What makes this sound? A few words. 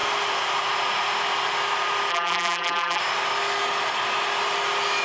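CNC router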